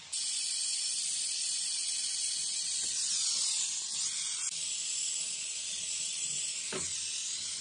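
Brazing torch flame hissing steadily as it heats the copper pipe joints on a refrigerator compressor to melt the brazes and free the pipes. There is a brief knock about seven seconds in.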